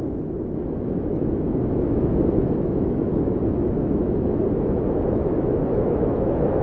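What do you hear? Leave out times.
Steady low rumble of wind buffeting the microphone of a camera on a moving motorcycle, with road and engine noise blended in and no distinct engine note.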